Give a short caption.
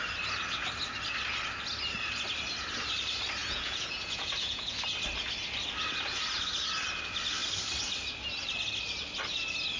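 Outdoor bird chorus: American crows cawing in the background, with high twittering from pine siskins and American goldfinches.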